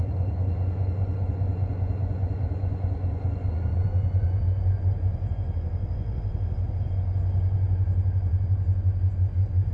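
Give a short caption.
Diesel-electric locomotive's engine running with a heavy pulsing rumble and a steady whine.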